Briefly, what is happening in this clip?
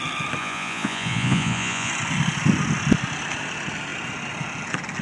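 Radio-controlled trucks driving on concrete: a faint motor whine that glides up and down in pitch as they speed up and slow down.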